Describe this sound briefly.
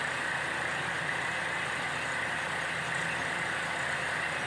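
Truck-mounted borewell drilling rig running steadily while drilling, its engine and air compressor droning as compressed air blows water and rock cuttings out of the bore with a steady hiss.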